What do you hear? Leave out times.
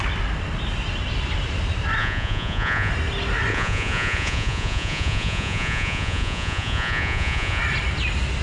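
Crows cawing repeatedly with some lighter bird chirps over a steady low rumble.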